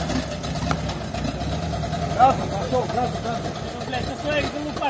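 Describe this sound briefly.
UAZ off-road vehicle engines revving under load while driving through deep mud and ruts.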